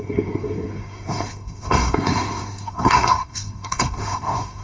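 Quilting tools being handled on a cutting mat: small clicks and taps as an acrylic quilting ruler is laid on fabric and a rotary cutter is moved, with one sharper knock a little after three seconds.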